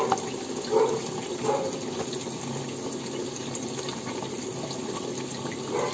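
Kitchen tap running in a spray into a stainless steel sink while hands are washed under it, with a few brief louder splashes.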